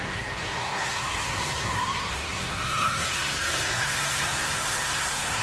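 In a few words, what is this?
jet engine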